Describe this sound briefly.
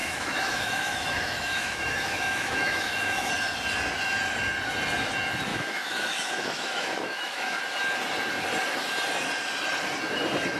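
Freight cars of a CN freight train rolling past at a level crossing: wheels clattering over the rails, with the low rumble easing briefly between cars several times. A steady high-pitched tone rings over it throughout.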